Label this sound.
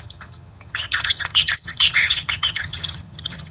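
plastic wrap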